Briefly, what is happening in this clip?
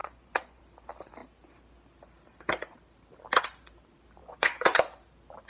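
Cornstarch crunching close to the microphone.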